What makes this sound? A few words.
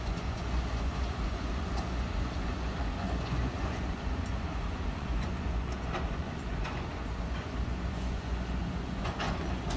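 excavator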